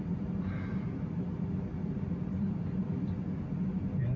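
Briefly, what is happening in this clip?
A steady low rumble with a constant hum.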